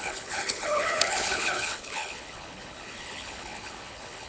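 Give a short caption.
RC4WD Trail Finder 2 scale crawler's electric motor and gearbox whining, the pitch wavering up and down with the throttle, with a couple of sharp clicks.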